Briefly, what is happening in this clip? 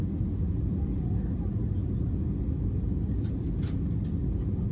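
Steady low rumble of a jet airliner heard from inside the cabin on its landing approach: engine and airflow noise, with a faint high whine over it.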